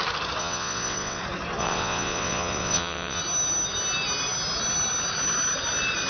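Model train cars rolling close past on curved track, a steady running rumble and rattle of wheels on rail. About three seconds in, a high, steady thin tone starts suddenly and holds for about four seconds before stopping.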